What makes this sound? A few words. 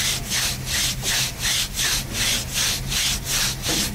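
hands rubbing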